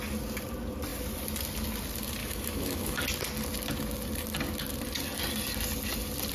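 Omelette sizzling in a frying pan, with a slotted metal spatula scraping and tapping against the pan in quick clicks from about two and a half seconds in.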